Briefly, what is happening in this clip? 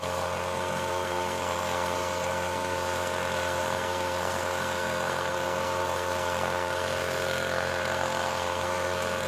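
Two-stroke engine of a UM328 backpack brush cutter running at a steady speed, its pitch unchanging.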